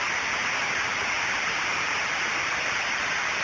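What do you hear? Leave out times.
ED-200 diesel generator's tank-derived diesel engine running steadily, heard from inside its enclosure as a very loud, even noise that the phone microphone turns into a harsh hiss.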